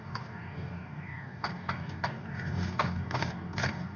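Irregular sharp clicks and taps of small metal spoons knocking on concrete and scraping in sand, over a steady low hum.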